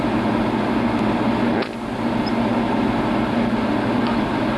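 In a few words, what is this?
machine drone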